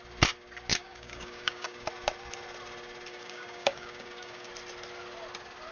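A spoon knocking several times in quick succession against a plastic bowl, followed by scattered clicks and taps as a plastic lid is handled and fitted onto the bowl, over a steady low hum.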